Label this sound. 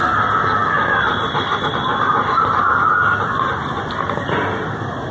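toothbrush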